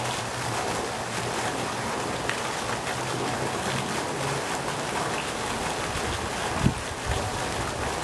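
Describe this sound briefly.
Pond fountain jet splashing steadily, its spray falling back onto the water in an even, rain-like rush.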